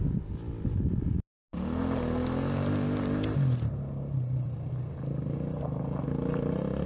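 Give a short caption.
KTM 350 EXC-F single-cylinder four-stroke dirt bike engine revving, its pitch rising and dropping with throttle and gear changes.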